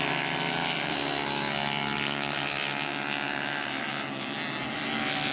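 Several 150cc racing motorcycles running together in a close pack, their engine notes overlapping in a steady sound.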